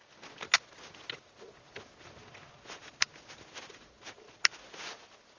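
Hand wiring work in an electrical distribution board: three sharp clicks, about half a second in, about three seconds in and near four and a half seconds in, over quiet rustling of wires and fingers at the terminals.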